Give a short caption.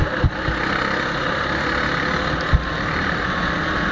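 Go-kart engine running steadily at speed, heard from on board the kart with wind noise on the microphone.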